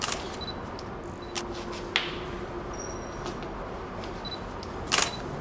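Single-lens reflex camera shutter clicking several times at uneven intervals, the loudest click near the end, over a low steady background hum.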